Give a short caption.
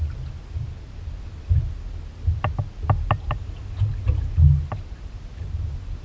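Small aluminium boat on a light chop: a low rumble of water against the hull, with scattered sharp knocks and clicks that come in quick clusters at times.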